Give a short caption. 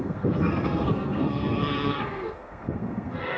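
Red deer stag roaring.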